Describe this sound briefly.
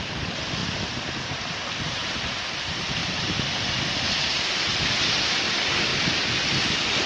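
Sea surf washing and foaming around coastal rocks in a steady rush, with wind buffeting the microphone in low, gusty rumbles.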